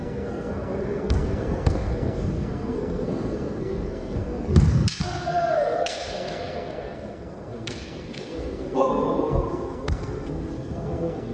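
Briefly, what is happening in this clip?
Kendo sparring: bamboo shinai clacking against each other and against armour, heavy stamps on the floor, and drawn-out kiai shouts from the fighters.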